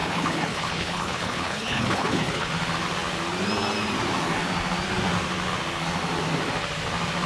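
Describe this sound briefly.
Maytag Satellite vacuum cleaner running steadily while vacuuming.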